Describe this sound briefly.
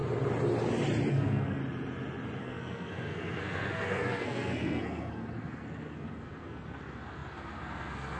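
A line of 4x4 off-road vehicles driving past one after another, each engine's pitch dropping as it goes by, several times over.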